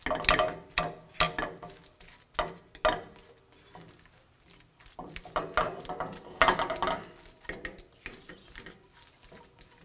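A spatula stirring and scraping scrambled eggs with mushrooms around a nonstick frying pan, in irregular strokes with short pauses between.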